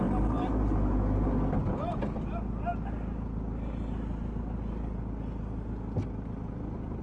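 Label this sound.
car engine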